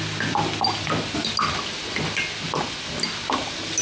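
Soy sauce dripping and trickling from a bottle's spout into a glass measuring cup: a run of small, irregular plops, over a low steady hum.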